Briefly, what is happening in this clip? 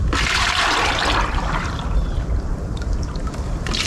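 1:1 sugar syrup pouring from a 5-gallon bucket into 1-gallon plastic feed buckets.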